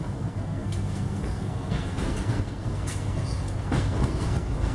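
Running noise heard inside the carriage of an X'Trapolis electric multiple unit train: a steady low rumble of wheels on rail and traction equipment, with a few sharp clicks from the track.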